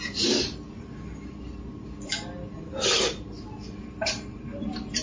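A steel spoon scraping and clinking against a steel plate as rice and dal are mixed and scooped, in a few short, faint strokes, the loudest about three seconds in.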